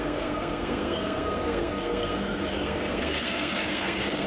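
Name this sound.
sewing machine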